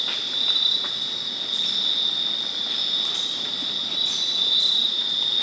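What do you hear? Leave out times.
Evening chorus of crickets and other insects trilling without a break, one steady high-pitched drone.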